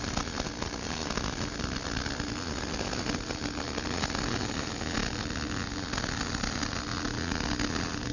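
Miller RMD (regulated metal deposition) short-circuit MIG welding arc crackling steadily while running a root pass on 9% chrome pipe with P91 wire. The arc cuts off abruptly near the end as the weld is stopped.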